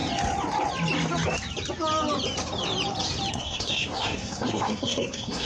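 Aviary bird chorus: a dense, continuous run of quick, high chirps from many small caged birds, with hens clucking among them.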